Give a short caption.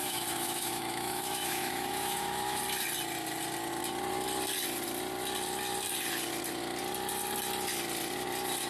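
Backpack brush cutter's small two-stroke engine running steadily at working throttle, its pitch wavering slightly under changing load as the spinning cutting head chews through weeds. Frequent short crackling ticks come from the head striking the vegetation.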